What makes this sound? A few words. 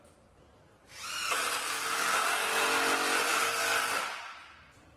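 motor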